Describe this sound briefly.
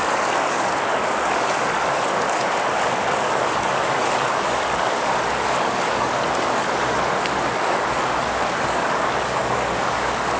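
Steady rush of the Grand River's water churning through shallow rapids.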